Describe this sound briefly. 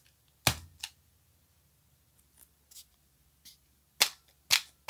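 Hard plastic clicks and snaps from an Adventure Force triple-barrel foam dart blaster being handled and loaded.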